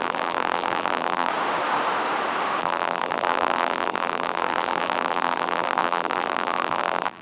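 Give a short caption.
Steady forest ambience.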